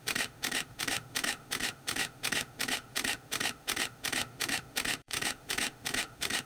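Camera shutter clicking over and over in a steady rhythm, about three clicks a second, cutting off abruptly near the end.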